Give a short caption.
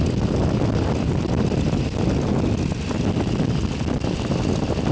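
New Standard open-cockpit biplane's engine and propeller running steadily, with wind rushing past the open cockpit, through the approach and touchdown on the runway.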